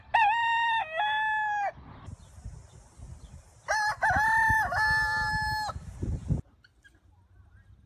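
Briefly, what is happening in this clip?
Roosters crowing.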